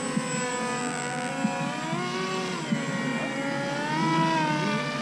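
Electric motor and propeller of an R/C plane whining, the pitch falling and rising several times as the throttle changes, loudest about four seconds in.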